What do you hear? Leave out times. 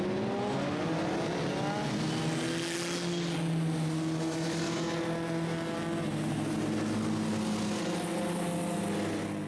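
A pack of historic Formula Vee and Formula B single-seaters accelerating hard, several engines rising in pitch together and stepping up through the gears.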